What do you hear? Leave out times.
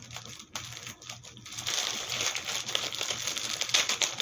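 Plastic bags crinkling and rustling as they are handled and opened.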